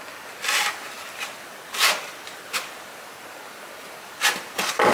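Slices of white sandwich bread handled and set into a molded-pulp clamshell lunch box: a handful of soft rustles and light taps. The sharpest tap comes a little before the end.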